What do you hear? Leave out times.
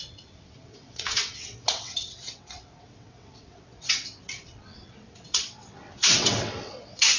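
Yunteng VCT-1688 tripod-selfie stick being handled: irregular sharp clicks and clacks of its legs and telescoping pole sections, with a few longer sliding scrapes as sections are pulled out.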